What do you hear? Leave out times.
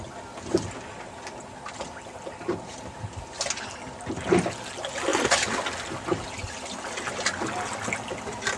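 Water lapping and slapping around a small boat's hull, in irregular short splashes.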